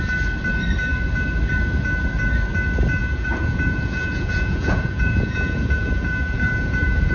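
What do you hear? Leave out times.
Coal cars of a Union Pacific coal train rolling steadily past a grade crossing: a continuous rumble of wheels on rail with occasional clicks. The crossing's warning bell rings throughout as a steady high tone over the rumble.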